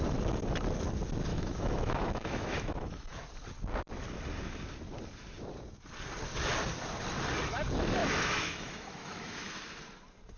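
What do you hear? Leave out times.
Wind buffeting the microphone of a camera carried by a skier moving fast downhill, mixed with the hiss and scrape of skis carving over snow.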